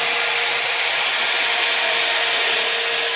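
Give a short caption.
Electric drill clamped upright as a homemade drum sander, its motor running steadily with a high whine while fibreboard is sanded against the drum.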